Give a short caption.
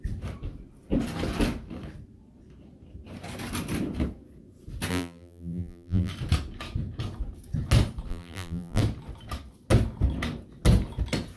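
Hammer blows fastening carpet down on stair treads.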